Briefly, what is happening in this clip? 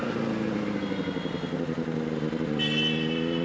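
Benelli TNT 600i inline-four with a loud aftermarket Ixil exhaust, heard from the saddle while riding. The engine note climbs and falls several times as the bike accelerates through the gears and eases off.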